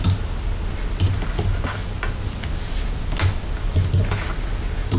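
Irregular clicks of a computer mouse and keyboard, some in quick pairs, over a faint low hum.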